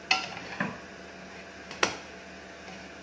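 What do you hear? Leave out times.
A wooden spatula clicking and knocking against a nonstick frying pan as a bhakri is handled: about six separate sharp knocks.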